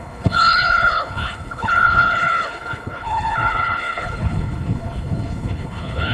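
Women shouting and cheering on a break down the field, in several long, high-pitched drawn-out cries, with a low rumble underneath.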